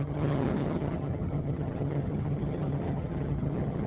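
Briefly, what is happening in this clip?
Motorcycle running at road speed, its engine mixed with a heavy, steady wind rumble on the microphone.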